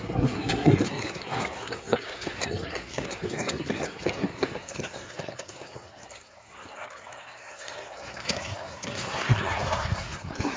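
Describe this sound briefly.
Wind buffeting a phone microphone at the shoreline, with small waves washing on the sand and scattered knocks from handling.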